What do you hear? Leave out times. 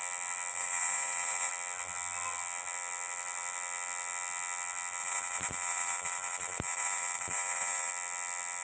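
Tattoo machine with a cartridge needle running with a steady electric buzz while it inks lines into skin.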